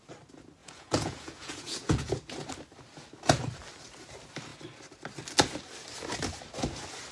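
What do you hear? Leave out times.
Cardboard box being opened and unpacked by hand: tape tearing, cardboard and paper crinkling and rustling, with irregular knocks and scrapes.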